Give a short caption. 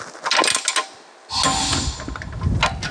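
Torque wrench ratcheting in short runs of sharp metallic clicks as a shock absorber mounting bolt is tightened to the manufacturer's specified torque.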